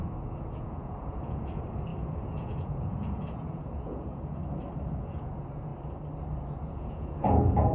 some old abandones rusty cradle-like machine in vineyard. contact microphone
Chania, Greece, May 2019